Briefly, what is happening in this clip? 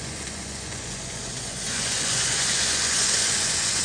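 Marinated chicken breast sizzling as it fries in a hot nonstick pan, cooking in the olive oil of its own marinade with no extra oil added.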